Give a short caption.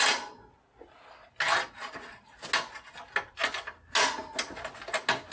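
Irregular metal clicks and clinks as a bicycle's rear wheel, its axle and coaster-brake hub, is worked by hand into the steel frame's dropouts. Some of the knocks ring briefly.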